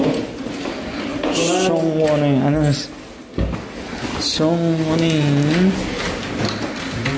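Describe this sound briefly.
Locker doors knocking and clicking as they are opened and shut.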